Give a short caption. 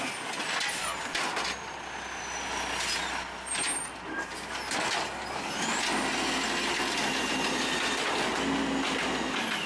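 Amrep automated side-loader arm on a 2005 Peterbilt 320 garbage truck working through several trash carts in a row. Each cycle brings a whine that rises and falls as the arm lifts and lowers, and sharp knocks as the cart is shaken out over the hopper, over the truck's low running engine.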